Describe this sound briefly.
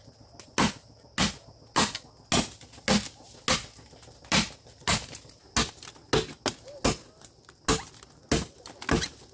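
Chopping at bamboo.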